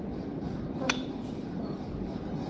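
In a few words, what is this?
room tone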